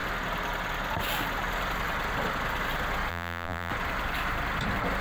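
Farm tractor engine running steadily as its front loader works, with a few sharp knocks about a second in and again later.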